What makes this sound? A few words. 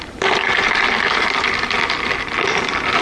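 ice in glass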